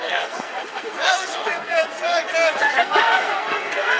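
Several voices shouting and calling out at once during a rugby sevens game, overlapping so that no words come through.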